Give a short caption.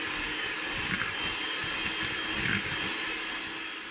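Electric hand mixer running steadily.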